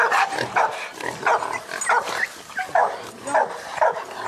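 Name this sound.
dog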